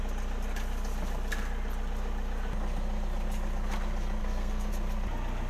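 Steady low mechanical hum, like a small engine idling, with a few faint clicks and knocks.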